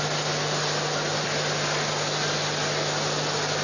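Steady hiss with a low, steady electrical hum underneath: the background noise of an amplified sound system, with no voices.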